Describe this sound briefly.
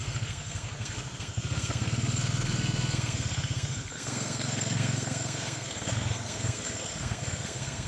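Motorcycle engine pulling a tuk-tuk carriage, heard from the carriage.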